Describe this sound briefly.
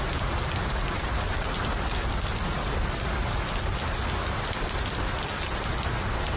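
Steady rain with a scattering of drops ticking as they fall from wet wooden eaves.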